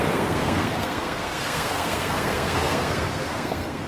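Ocean surf breaking and washing up the beach, a steady rush that is loudest at the start and slowly fades.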